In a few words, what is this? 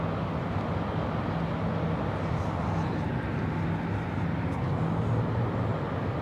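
traffic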